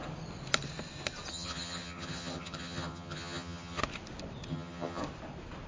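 Outdoor ambience with faint bird chirps and a few sharp clicks, three of them standing out.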